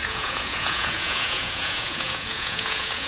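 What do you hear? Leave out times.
Olive oil sizzling on a hot steel cooking disc.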